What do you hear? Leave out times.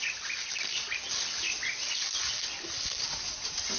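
Sri Lankan elephant tearing up grass with its trunk as it feeds.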